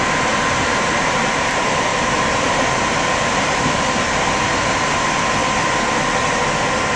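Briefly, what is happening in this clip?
Steady rush and hum of the cruise ship Carnival Splendor under way, heard on its open deck, with a thin steady whine over it.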